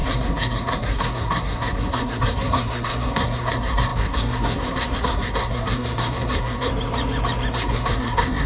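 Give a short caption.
Jeweller's piercing saw cutting a sheet-metal pendant on a wooden bench pin, the fine blade rasping in rapid, even back-and-forth strokes.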